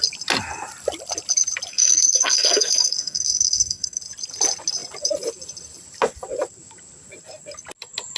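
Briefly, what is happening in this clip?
A hooked fish splashing at the water surface as it is hauled up out of the water.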